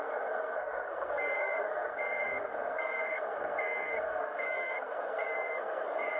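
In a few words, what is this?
reversing beeper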